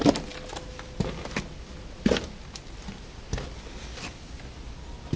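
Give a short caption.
Footsteps going down narrow stone steps.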